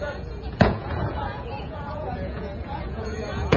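Two sharp, loud bangs from the burning vehicles, about a second in and again near the end, over people talking.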